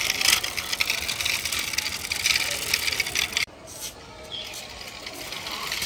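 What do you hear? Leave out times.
Toy cement mixer truck pushed by hand along rough concrete, its plastic wheels giving a gritty rolling rattle.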